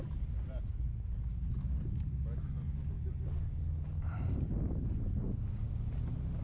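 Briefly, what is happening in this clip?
Car engine running steadily, a continuous low rumble.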